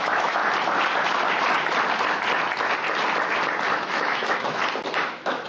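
Audience applauding: many hands clapping in a dense patter that dies away near the end.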